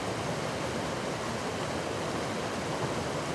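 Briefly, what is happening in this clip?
Steady rush of a mountain creek pouring over a log in a small cascade and churning into the pool below.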